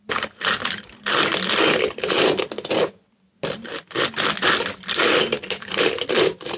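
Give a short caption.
Wire brush bristles scraping against the fabric of striped ballet flats, scuffing the shoes.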